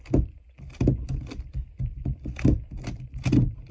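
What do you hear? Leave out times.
A 3x3 speedcube turned rapidly one-handed: the plastic layers click and clack in quick, irregular runs with short pauses, mixed with dull thunks.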